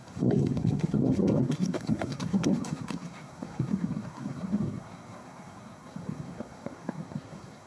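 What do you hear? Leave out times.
A metal baseball bat hits a ball.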